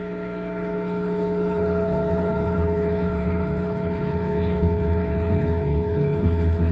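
Live rock band playing an instrumental passage: a sustained droning chord holds steady, and a bass guitar line of changing low notes comes in about one and a half seconds in.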